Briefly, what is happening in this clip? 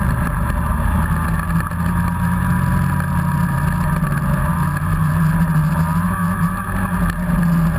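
Polaris snowmobile engine running at a steady cruise under way, heard from the rider's seat, with small rises and dips in engine speed.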